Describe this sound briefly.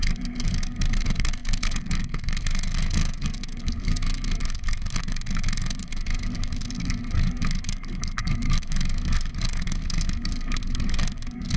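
Wind buffeting the microphone of a camera riding on a moving bicycle: a loud, steady rumble that flickers rapidly, with road and tyre noise mixed in.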